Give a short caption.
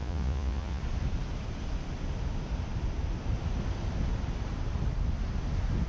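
Wind buffeting the microphone with a steady low rumble, over small waves breaking and washing up a sandy shore.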